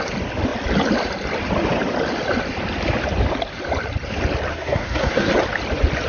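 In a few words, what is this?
lake waves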